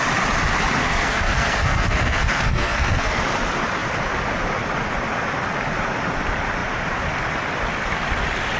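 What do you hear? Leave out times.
Steady rush of water flowing through concrete trout-farm raceways.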